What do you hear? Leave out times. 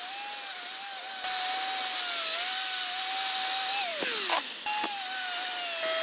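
Angle grinder with a wire cup brush spinning against the metal gear housing of a cutter, scrubbing off rust and grime.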